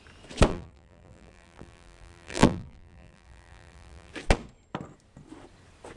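Sledgehammer blows on a wooden support leg under the coop's frame: three hard strikes about two seconds apart, then a couple of lighter knocks near the end, knocking the weight-bearing leg loose.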